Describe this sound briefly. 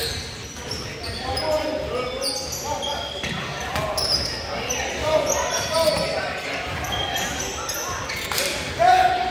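Basketball game in a large gym: a ball bouncing on the hardwood floor again and again, under a continuous hubbub of indistinct voices from players and spectators.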